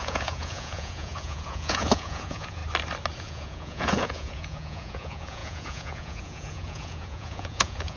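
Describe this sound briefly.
A golden retriever panting close by, while a folding camping chair is opened out: fabric rustling and the metal frame and canopy giving a few sharp clicks and knocks.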